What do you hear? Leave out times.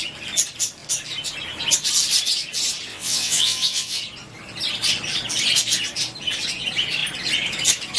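Pet budgerigars chattering.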